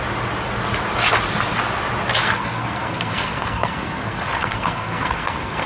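Dog's paws crunching and scuffing in thin fresh snow as it moves and noses about, irregular crackly steps with a few sharper clicks in the second half.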